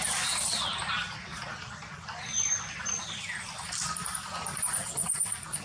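Young long-tailed macaques giving faint, high squeaks that fall in pitch, in two spells. A cluster of high chirps comes about four to five seconds in and is the loudest part.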